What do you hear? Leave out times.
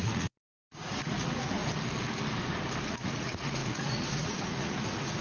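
Grocery store ambience: a steady hum with indistinct voices in the background.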